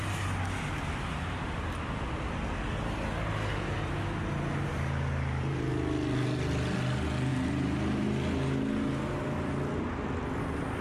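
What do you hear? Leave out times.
Steady road traffic noise.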